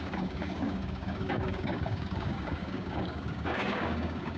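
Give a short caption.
Heavy diesel engines of a Hitachi hydraulic excavator and dump trucks running steadily, with irregular clunks and crashes as soil and rocks are loaded into a steel dump-truck bed.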